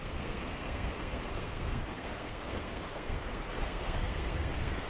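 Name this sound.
stream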